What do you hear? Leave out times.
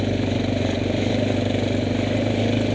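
Kymco MXU 500 quad bike's single-cylinder engine running steadily while riding, heard close up from the bike itself.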